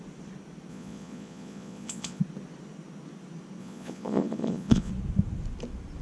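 Plastic Lego bricks being handled and pressed together: a pair of sharp clicks about one and a half seconds in, then a scatter of clicks and rustling, the loudest click about four and a half seconds in.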